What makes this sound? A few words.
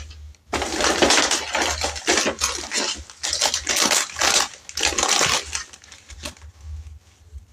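paper bag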